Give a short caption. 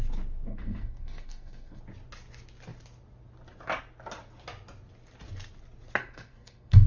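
Trading cards being handled at a table: scattered rustles, slides and taps of cards and plastic holders, with a few low thumps as things are set down.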